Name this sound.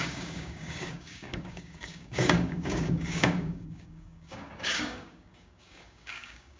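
window panel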